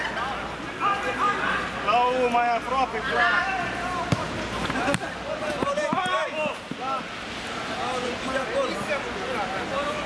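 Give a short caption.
Players shouting and calling to each other during a small-sided football match, with occasional thuds of the ball being kicked on artificial turf.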